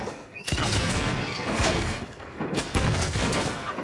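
Film battle sound: dense gunfire from many guns, shots overlapping in rapid volleys, dipping briefly twice and coming back loud.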